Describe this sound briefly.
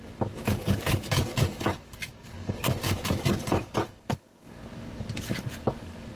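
Chef's knife chopping bell peppers and carrots on a thin plastic cutting mat over a stone countertop: quick runs of sharp taps of the blade on the board, with brief pauses between runs.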